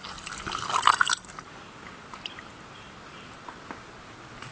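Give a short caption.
Liquid sounds in a plastic bowl as a dark dipping sauce is made with chili peppers: irregular short splashes and squelches.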